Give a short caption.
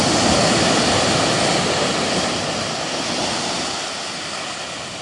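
Small sea waves breaking on a sandy beach and washing around rocks.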